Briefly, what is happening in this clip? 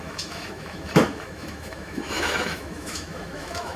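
Serrated bread knife sawing horizontally through a baked brioche: a few soft rasping strokes and faint crackles of the crust.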